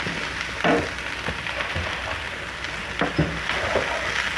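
Sliced shallots, garlic and onion sizzling in hot oil in a nonstick frying pan, with a spatula scraping and tapping the pan a few times as they are stirred.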